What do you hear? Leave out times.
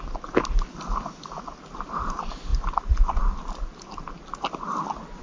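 Kangal shepherd dog lapping and licking egg whites from a dish: soft, irregular wet licks and smacks.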